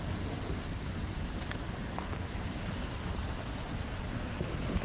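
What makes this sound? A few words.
ambient noise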